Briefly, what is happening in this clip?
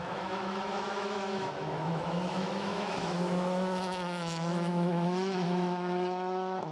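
Ford Focus WRC rally car's turbocharged four-cylinder engine pulling hard up a hill-climb course.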